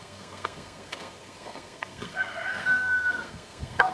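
A rooster crows once, a single long call in the second half. A few faint sharp knocks come before and after it.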